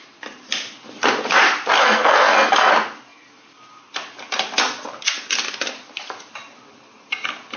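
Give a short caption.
Large Duplo-compatible plastic building blocks, gear wheels and hubs being handled and snapped together: irregular clicks and plastic clatter.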